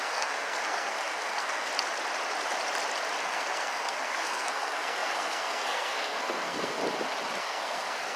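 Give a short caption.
Steady rushing hiss of fast-flowing water running over rocks.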